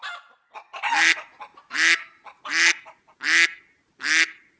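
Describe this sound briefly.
Recorded animal calls laid on as a soundtrack, in two parts.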